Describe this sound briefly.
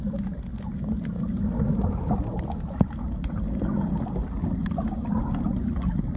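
Muffled underwater sound picked up by a camera held below the surface: water sloshing and gurgling around it, with a steady low hum and scattered faint clicks.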